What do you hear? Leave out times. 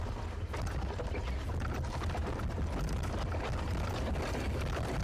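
Dog sled running over snow, its runners scraping with scattered bumps and knocks, under a steady low rumble of wind buffeting the microphone.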